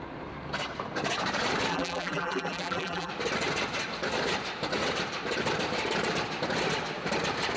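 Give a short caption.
North American T-28 Trojan's radial engine being started.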